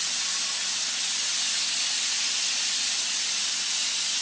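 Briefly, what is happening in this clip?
HIGHTEX S701 hot-air welding machine's blower giving a steady hiss of hot air over a low motor hum.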